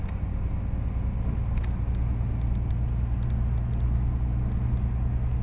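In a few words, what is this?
vehicle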